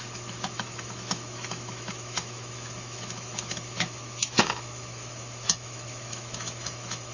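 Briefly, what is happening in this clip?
Irregular light clicks and taps of metal Holley 4000 carburetor parts being handled and worked into place as a part is reseated. A steady low background hum runs beneath.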